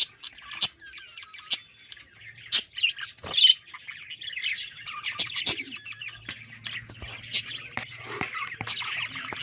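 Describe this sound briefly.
Budgerigars chirping and chattering.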